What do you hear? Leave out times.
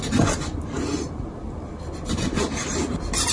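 Kitchen knife slicing seared steak on a mango-wood cutting board: the blade rasps through the meat in repeated strokes, and some cuts end in a sharp knock on the board.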